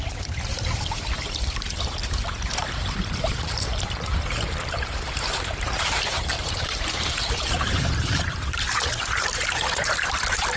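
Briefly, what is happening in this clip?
Water rushing and splashing along the hull of a small sailboat under sail, over a steady low rumble.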